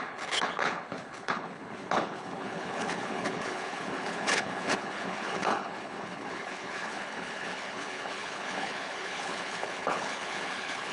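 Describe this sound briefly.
Ground fountain firework going off.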